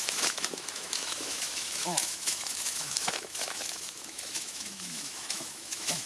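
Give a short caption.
Dry winter brush and twigs rustling and crackling as people push through on foot: a continuous run of crunches and small snaps.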